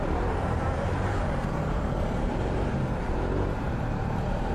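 Motorcycle engine running as the bike rides through traffic, with steady road and wind noise.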